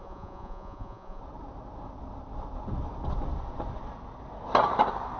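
Car road noise from a moving car, a steady low rumble of tyres and engine. Near the end, two sharp knocks about a quarter second apart stand out as the loudest sounds.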